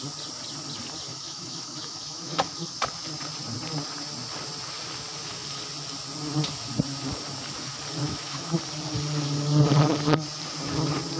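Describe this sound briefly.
A swarm of giant honeybees buzzing at close range around their exposed comb.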